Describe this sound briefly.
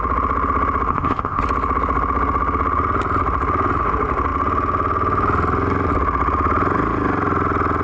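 Off-road dirt bike engine running close by at low trail speed.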